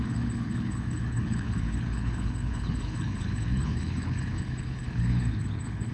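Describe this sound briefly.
Bulldozer's diesel engine running steadily under load as it works sand.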